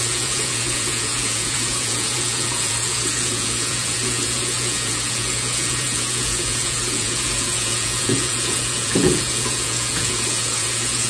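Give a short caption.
Bathroom sink tap running steadily.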